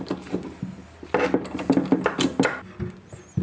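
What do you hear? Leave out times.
Metal parts of a can-sealing machine being handled and fitted together during reassembly: irregular clinks and taps of steel on cast iron, in several bursts with short pauses between.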